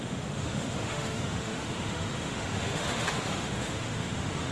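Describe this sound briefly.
Steady rushing roar of water pouring through a dam's sluice gates and churning over the rocks below.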